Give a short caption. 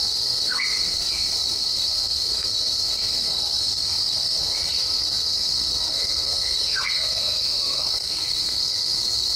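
Steady night-time insect chorus, a continuous high-pitched trill.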